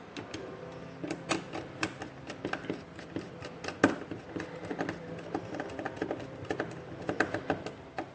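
Light, irregular clicks and taps of a motor cable's wire end being fitted into a small contactor's screw terminal by hand.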